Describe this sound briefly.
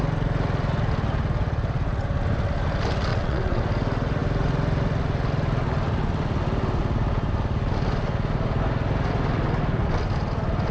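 Small motorbike engine running steadily while riding along a road, under an even rush of wind and road noise.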